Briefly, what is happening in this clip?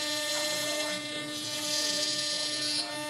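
CNC router spindle, run from a VFD, turning an end mill that cuts a pocket in mahogany.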